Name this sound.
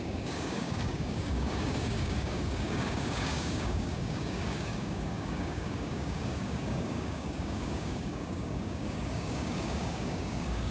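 ocean waves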